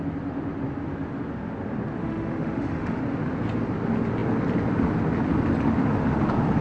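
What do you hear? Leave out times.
A Mercedes-Benz saloon driving over cobblestones, its engine running steadily and growing louder as it comes closer.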